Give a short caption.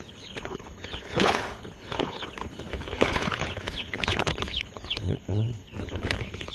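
Chickens moving about in a coop.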